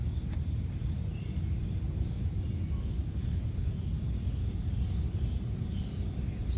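Outdoor garden ambience: a steady low rumble with a few faint, short, high chirps scattered through it.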